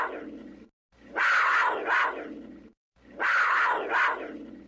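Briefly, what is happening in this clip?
A panther's growling call.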